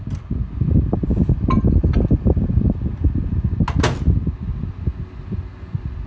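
A desk fan's airflow buffeting the microphone as a dense low rumble. About three and a half seconds in, a microwave oven door shuts with a sharp click.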